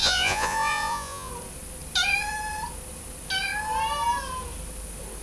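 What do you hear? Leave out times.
A ginger kitten meowing repeatedly.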